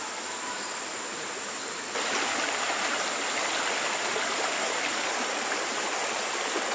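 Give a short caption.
Steady rush of a flowing river.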